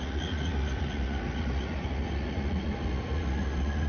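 Approaching trains: a steady low rumble with a humming tone that grows stronger and rises slightly near the end, as a GB Railfreight Class 66 diesel locomotive comes up the line and an electric passenger train draws in.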